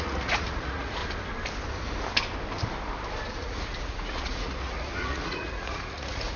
Chapter XLI of Ascolto il tuo cuore, città. I listen to your heart, city
Saturday April 11th 2020. Short walk to Tabaccheria to buy stamp and send a paper mail to France, San Salvario district Turin, thirty two days after emergency disposition due to the epidemic of COVID19.
Start at 5:46 p.m. end at 6:00 p.m. duration of recording 14’08”
The entire path is associated with a synchronized GPS track recorded in the (kmz, kml, gpx) files downloadable here: